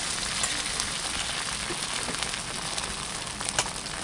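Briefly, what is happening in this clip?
Egg-and-vegetable mixture frying in oil on a hot flat griddle: a steady sizzling hiss with a few small crackles.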